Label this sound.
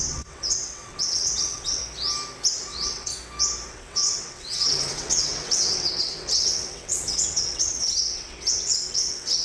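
sunbird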